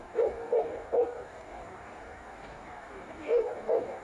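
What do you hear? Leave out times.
A young spitz-type hunting dog bay-barking at a stuffed bear dummy.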